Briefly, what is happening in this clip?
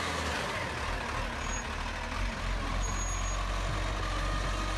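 Side-loading garbage truck's diesel engine running under load while its lift arm raises and tips a wheelie bin.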